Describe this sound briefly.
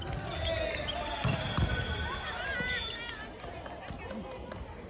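Volleyball rally in a sports hall.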